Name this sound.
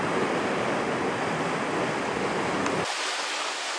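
sea waves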